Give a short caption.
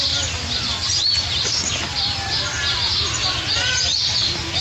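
Small birds chirping and twittering with many short, high calls, over a steady low hum.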